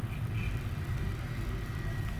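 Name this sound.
background rumble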